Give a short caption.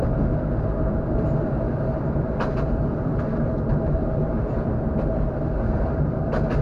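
Tatra KT4D tram running along its track.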